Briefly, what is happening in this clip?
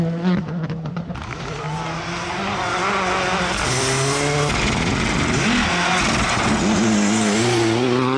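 Rally2 cars with turbocharged four-cylinder engines going past one after another on a gravel stage: engines revving hard and changing gear.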